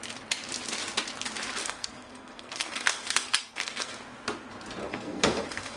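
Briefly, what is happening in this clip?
Packaging being crinkled and crumpled by hand, in three spells of rustling with sharp clicks.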